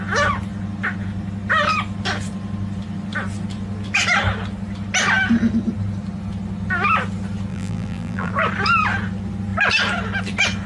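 Chihuahua puppies yapping and squealing at each other in play: short, high-pitched yips coming irregularly, the loudest cluster near the end, over a steady low hum.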